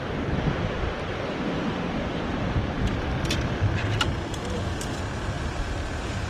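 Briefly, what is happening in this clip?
Steady wind and surf noise.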